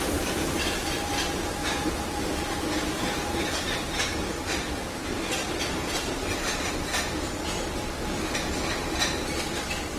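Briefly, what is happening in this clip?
Former Tokyo Marunouchi Line subway train running through the station: a steady rumble with many quick clicks of steel wheels over the rails.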